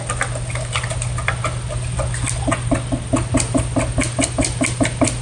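A stir stick mixing two-part resin in a plastic cup, giving faint, quick, even clicking and scraping against the cup's sides that grows more regular about halfway through.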